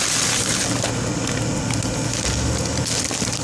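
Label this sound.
plastic bag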